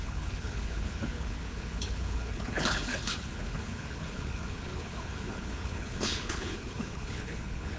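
Busy street ambience: a steady low rumble of traffic with indistinct background voices, broken by a few brief clinks and knocks, about three seconds in and again about six seconds in.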